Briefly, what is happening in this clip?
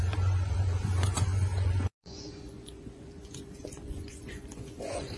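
A cat gnawing and chewing on a person's fingers: soft chewing clicks over a faint steady hum.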